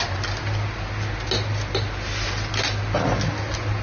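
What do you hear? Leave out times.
Plastic rim ring of a Gaabor electric stand fan being fitted around its wire grilles: about half a dozen light, irregular clicks and taps of plastic on wire, over a low steady hum.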